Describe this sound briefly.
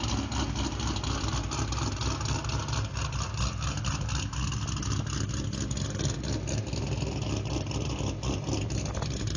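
Cammed Fox-body Ford Mustang idling, its exhaust running steadily with a lumpy, uneven cam chop.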